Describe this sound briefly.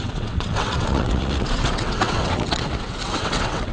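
Wind buffeting a bike-mounted camera's microphone at speed, mixed with the constant rattle and knocking of a downhill mountain bike's tyres, chain and frame over rough dirt and rocky trail.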